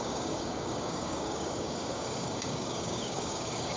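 Steady high drone of cicadas with a few short bird chirps over it, and one sharp click about two and a half seconds in.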